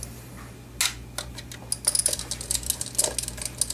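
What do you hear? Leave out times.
Screwdriver work on a car amplifier's metal case: scattered small clicks and metallic clinks as the screws of the top cover are turned out and handled.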